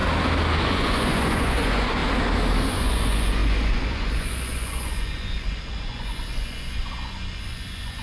zoo zoo cafe, Fuxing Dist., Taoyuan City - Cicada and birds sound
Cicada cry, traffic sound, Birds